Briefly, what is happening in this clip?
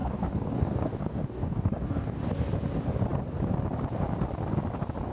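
Wind buffeting the microphone on the open deck of a boat under way, over the rush of the sea.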